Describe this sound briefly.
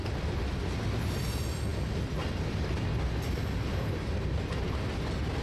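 Freight train of covered hopper cars rolling past, its steel wheels giving a steady heavy rumble and clatter on the rail. High-pitched wheel squeals ring out several times.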